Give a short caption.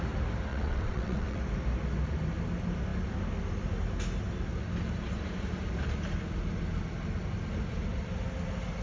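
Busy city street traffic: a steady rumble of car, truck and bus engines and tyres on the road below.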